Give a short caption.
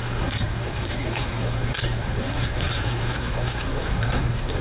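Football trading cards being flipped and slid one by one off a hand-held stack, giving scattered soft clicks and brief card-on-card slides at an irregular pace, over a steady low electrical hum.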